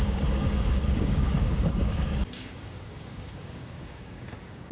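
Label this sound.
car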